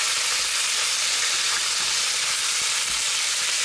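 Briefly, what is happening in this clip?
Cubes of raw pork sizzling steadily as they sear in a hot Petromax FT9 cast-iron Dutch oven, stirred with a wooden spatula.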